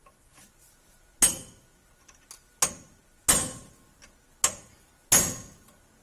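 Hammer blows on a steel chisel wedged at a truck's front ball joint and control arm. Six sharp metal-on-metal strikes, each ringing briefly, come at uneven intervals of about a second, starting about one and a half seconds in. It is the hammering used to knock the old ball joint free.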